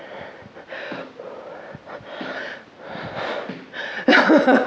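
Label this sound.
breathing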